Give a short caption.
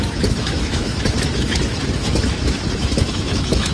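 Small vintage stationary engine running steadily, belt-driving a wooden barrel churn through pulleys, with a rapid irregular clatter.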